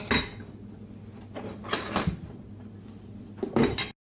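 Lengths of black 2020 aluminum extrusion clinking and knocking against each other as they are handled: sharp metallic knocks in three clusters, the last near the end, after which the sound cuts off abruptly.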